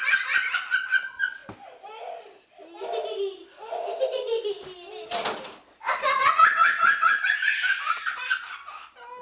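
Hearty, high-pitched laughter in rapid pulses, in two long bouts with quieter giggling between. A brief bump sounds about halfway through.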